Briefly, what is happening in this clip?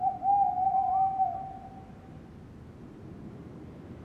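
An owl hooting.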